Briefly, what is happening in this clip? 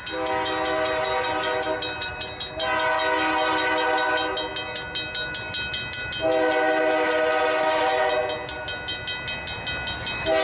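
Grade-crossing bell ringing rapidly and steadily while a BNSF diesel locomotive's air horn sounds five chord blasts, three long, one short, and a final long one, as it approaches the crossing.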